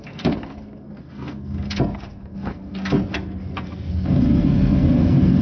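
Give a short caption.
Sharp metal clinks of tools and bolts as a bumper bracket is unbolted under a pickup's front end.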